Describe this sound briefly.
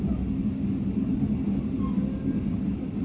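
Steady running rumble of a State Railway of Thailand sleeper train, heard from inside the carriage at speed.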